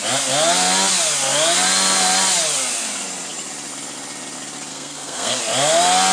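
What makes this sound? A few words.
chainsaw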